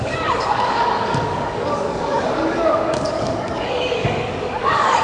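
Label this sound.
volleyball match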